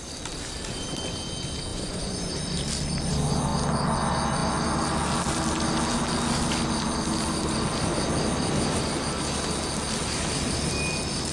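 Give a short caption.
Night-forest crickets and other insects chirping in steady, pulsing high trills.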